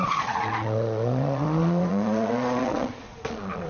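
Mazda RX-7's twin-turbo rotary engine revving hard as the car accelerates away, its pitch climbing, dropping at an upshift about half a second in, then climbing again through the next gear. After a brief dip a little past two and a half seconds in, a steadier, lower engine note follows.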